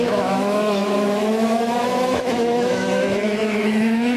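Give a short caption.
IndyCar race cars' twin-turbo V6 engines accelerating hard, several cars in turn: the pitch climbs and drops back at each upshift, again and again. Loud and continuous.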